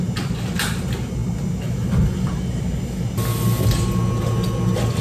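Cafe counter work: a few knocks and clinks over a steady low machine hum. About halfway in, a small machine starts up and runs with a steady whine and hiss.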